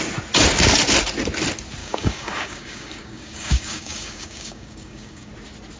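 Knitted work gloves being pulled onto the hands: a burst of fabric rustling about half a second in that fades over a second or so, then two faint taps.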